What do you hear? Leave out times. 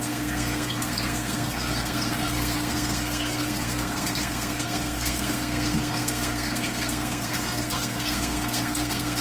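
Aquarium water trickling and bubbling steadily over a low steady hum and a low regular pulse.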